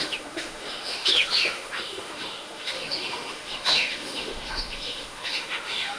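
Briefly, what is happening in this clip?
Farmyard ambience: small birds chirping busily, with chickens clucking and a few longer drawn-out calls now and then.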